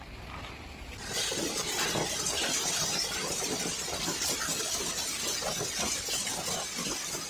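Hail pelting down on a paved street: a loud, dense clatter of countless small impacts that starts suddenly about a second in. Before it there is only a low rumble of wind.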